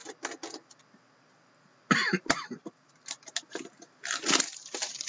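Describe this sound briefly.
A sealed cardboard trading-card box being slit with a hobby knife and prised open by hand.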